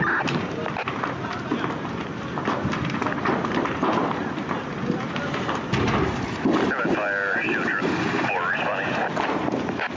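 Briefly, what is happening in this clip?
Fully involved building fire burning, with dense crackling and sharp pops throughout.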